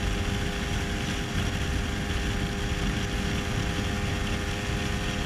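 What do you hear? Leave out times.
1966 Lambretta SX 225 Mugello scooter's single-cylinder two-stroke engine running at a steady cruise.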